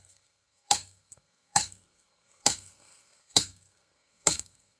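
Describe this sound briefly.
Baguette used as a hammer, knocking a nail into a block of wood.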